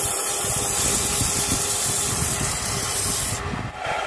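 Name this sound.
wood lathe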